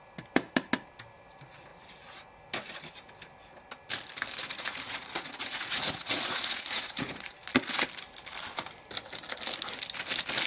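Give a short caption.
Plastic packaging bags and paper crinkling and rustling as they are handled.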